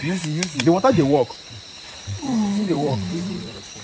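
A person's voice making wordless, wavering cries, two long ones with a short pause between.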